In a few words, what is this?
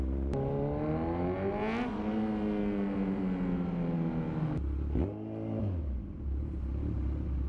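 motorcycle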